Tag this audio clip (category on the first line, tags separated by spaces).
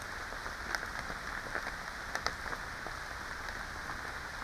Soundscapes > Nature
modified-soundscape natural-soundscape raspberry-pi